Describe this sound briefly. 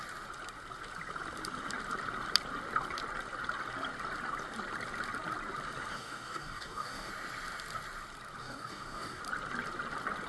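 Underwater ambience recorded during a scuba dive: a steady hiss.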